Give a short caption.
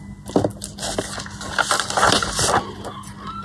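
Paper rustling and crinkling as a dictionary page and card pieces are handled and set down on a cutting mat, with several sharp taps and clicks.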